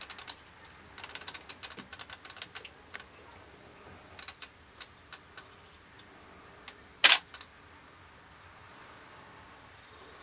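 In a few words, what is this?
clicks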